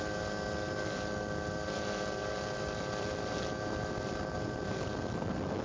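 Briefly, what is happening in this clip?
Helicopter running.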